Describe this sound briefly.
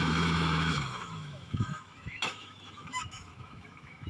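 Off-road 4x4's engine revving hard under load as it climbs a steep loose dirt slope, its pitch rising and falling with the throttle.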